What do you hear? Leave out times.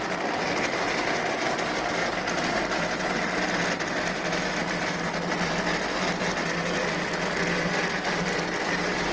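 Automatic wall rendering machine running steadily, its motor-driven plastering carriage climbing the mast while it presses mortar onto the wall.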